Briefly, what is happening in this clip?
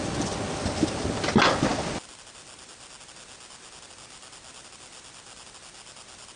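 A brush scraping and rubbing sealant into the lining of a small sheet-metal forge body, with a few sharp knocks.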